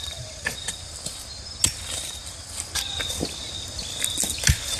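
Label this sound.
chopping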